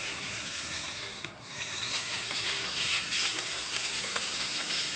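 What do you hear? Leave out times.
Radio-controlled toy truck driving on gritty asphalt.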